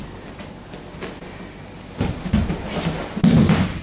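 Judo tai otoshi throw on tatami mats: a few softer thumps of feet, then the thrown partner landing in a breakfall with a loud thud on the mat about three and a half seconds in.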